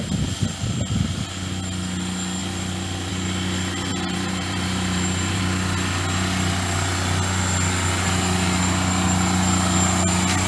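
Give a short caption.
Kubota BX25D compact tractor's three-cylinder diesel engine running steadily while the loader and grapple work.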